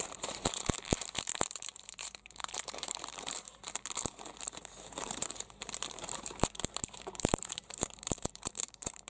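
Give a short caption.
Thin clear plastic bag of small toy building-brick pieces crinkling and crackling as hands handle and open it, with many small clicks throughout.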